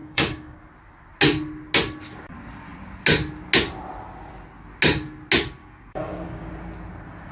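Click-type torque wrench breaking over at its 74 ft-lb setting on the front brake caliper bracket bolts. Four pairs of sharp metallic clicks, each with a short ring, come about two seconds apart.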